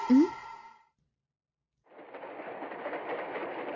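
A brief voiced 'mm-hmm' at the start, then a second of silence. About two seconds in, the steady rattling rumble of a train running starts and continues.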